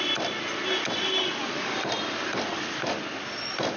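Cleaver chopping crispy-skinned roast pork on a wooden chopping block: about six sharp chops at uneven intervals.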